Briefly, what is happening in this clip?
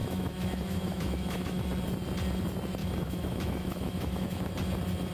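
A multirotor drone's electric motors and propellers buzzing steadily in flight, close to the microphone, a constant low hum with a higher whine above it.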